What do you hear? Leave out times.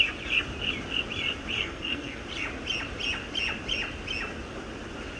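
Young Muscovy ducks peeping.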